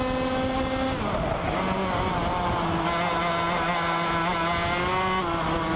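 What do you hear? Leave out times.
Onboard sound of a 125cc two-stroke TaG racing kart engine at high revs. Its pitch climbs along the straights and drops sharply several times as the driver lifts off and brakes for corners.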